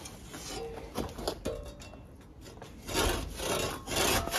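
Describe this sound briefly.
Antique crosscut logging saw, its teeth unsharpened and a few missing, sawing through a log by hand.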